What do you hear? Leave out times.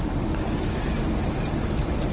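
A boat's engine running steadily as a low, even hum under water noise.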